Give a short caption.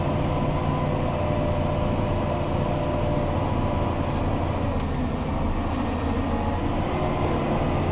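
Fendt 828 Vario tractor's six-cylinder diesel running steadily under load, heard from inside the cab while it drives a compost spreader.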